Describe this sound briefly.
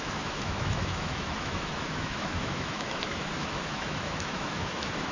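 Steady rain falling, heard through a window.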